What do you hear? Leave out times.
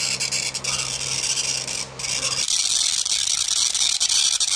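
High-voltage arc from a homemade generator built on an old CRT TV's flyback transformer, sizzling and rasping steadily across an air gap of about a centimetre between two wire tips.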